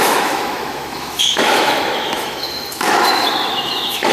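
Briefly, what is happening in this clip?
Tennis groundstroke rally on an indoor hard court.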